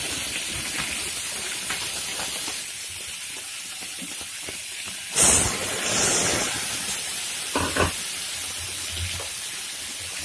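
Prawns sizzling as they fry in hot mustard oil in a frying pan. About five seconds in, more prawns are tipped in from a bowl and the sizzle flares up loudly, with a brief knock a couple of seconds later.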